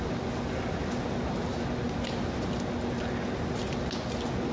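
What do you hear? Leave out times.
Indoor arena background.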